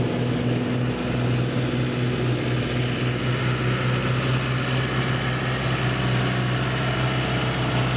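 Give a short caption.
John Deere tractor's diesel engine running steadily under load as it pulls a mounted plow through wet ground, its pitch holding even.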